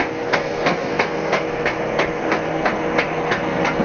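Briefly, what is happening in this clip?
A cable-pulling winch runs steadily.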